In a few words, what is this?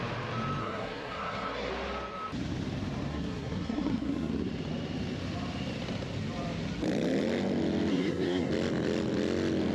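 motorcycle engine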